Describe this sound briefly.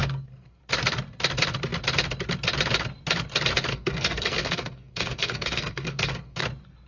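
Typewriter being typed on: fast runs of sharp key-strike clicks, broken by several short pauses.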